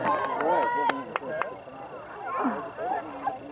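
Indistinct shouting and calling from several people at a lacrosse game, voices overlapping, with two sharp clicks about a second in.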